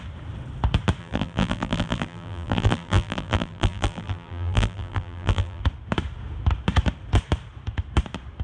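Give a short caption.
Starmine fireworks barrage.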